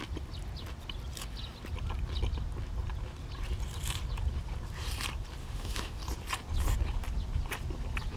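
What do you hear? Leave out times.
A person chewing food close to the microphone, with many irregular small wet clicks, over a low rumble.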